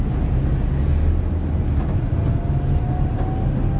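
Tram running, heard from inside the passenger car: a steady low rumble, with a faint whine rising slightly past the middle.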